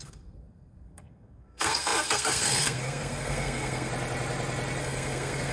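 Car engine starting: about one and a half seconds in it cranks and catches with a sudden loud burst, then settles into a steady idle. The number 4 fuel injector is unplugged for a noid-light test, so that cylinder is not firing.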